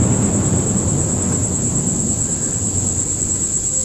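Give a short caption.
Crickets chirping in a steady, high, evenly pulsing chorus.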